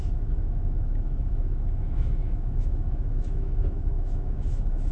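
Low, steady rumble of a car heard from inside the cabin, with a few faint light clicks.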